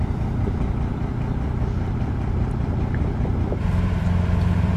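Large all-terrain vehicle's engine running steadily at low revs. About four seconds in, the engine note steps up louder as it takes more throttle.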